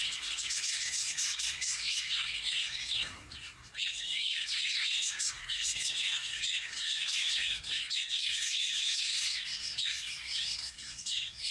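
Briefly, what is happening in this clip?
A flock of budgerigars chattering and chirping continuously.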